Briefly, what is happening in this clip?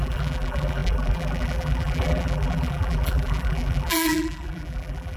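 GE 25-ton diesel switcher locomotive running with a steady low engine drone as it moves slowly onto a turntable.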